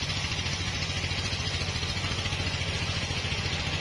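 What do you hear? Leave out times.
Single-cylinder stationary diesel engine running steadily, driving a sawmill's V-belts, with an even hiss above its low chugging.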